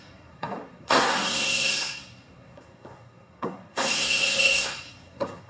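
Cordless drill/driver running in two bursts of about a second each, driving the tailgate access cover's screws out, with short clicks and taps between the runs.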